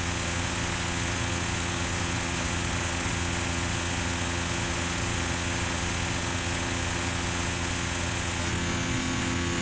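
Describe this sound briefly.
Steady electrical hum with faint tape hiss and no other sound.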